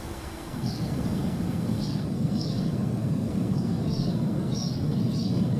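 Outdoor ambience: a steady low rumble with short, high bird chirps repeating at irregular intervals, starting about half a second in.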